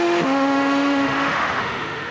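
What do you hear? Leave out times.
Porsche 911 GT3 RS (991.1) naturally aspirated flat-six on its stock exhaust with the exhaust valves open, accelerating hard past in two drive-bys. In each pass the engine note climbs and drops at two quick upshifts.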